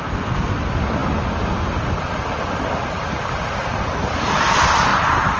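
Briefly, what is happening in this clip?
Car interior road noise while driving.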